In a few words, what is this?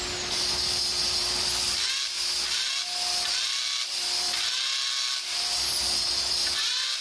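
electric drill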